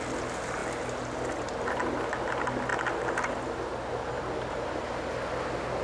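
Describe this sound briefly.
Fish-waste sludge poured slowly from a plastic bucket into an aerated mineralization tank.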